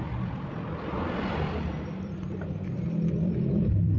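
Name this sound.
engine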